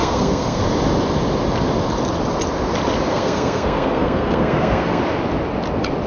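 Ocean surf breaking and washing around the feet in shallow water, a steady rushing wash, with wind rumbling on the microphone.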